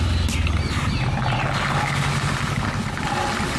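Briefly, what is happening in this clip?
Soaked dried yellow peas poured into water in an aluminium pan, splashing steadily.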